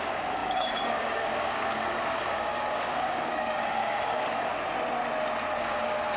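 Diesel engine of a DT-75 crawler tractor, a combine harvester's engine fitted in place of the original, running steadily as the tractor drives off.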